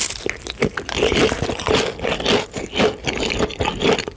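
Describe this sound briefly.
Close-miked biting and chewing of crispy battered fried chicken: loud crackly crunching of the coating.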